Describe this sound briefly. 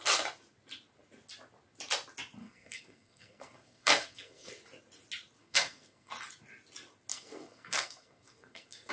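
People eating with their hands: crisp fried papad cracking and crunching as it is broken and chewed, mixed with chewing and mouth noises, in irregular sharp crackles with several louder crunches.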